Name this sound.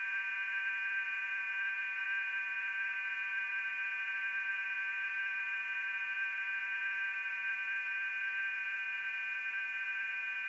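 ringing tone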